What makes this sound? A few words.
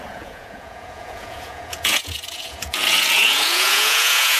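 angle grinder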